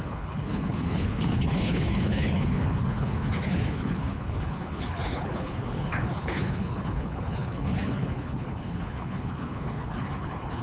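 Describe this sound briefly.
Double-stack container freight train rolling past as it slows to a stop: a steady rumble of wheels on rail.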